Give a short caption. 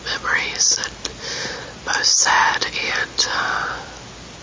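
One person whispering, talking steadily in a soft voice with crisp hissing consonants.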